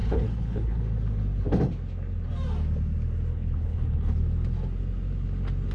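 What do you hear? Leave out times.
Heavy log truck's diesel engine running in a steady low drone as the loaded truck crawls through deep mud ruts. Several sharp knocks and clunks come from the truck.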